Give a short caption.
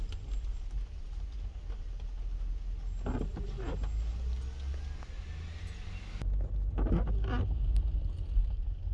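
Steady low rumble of a car driving slowly, heard inside its cabin.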